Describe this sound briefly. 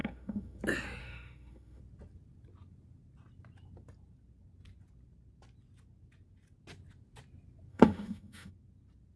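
Scattered clicks and knocks of things being handled on a dock.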